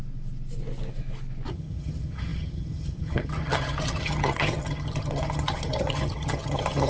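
Water poured from a plastic bottle into a tarantula's burrow and moist substrate, from about halfway in, to flood the spider out of the burrow.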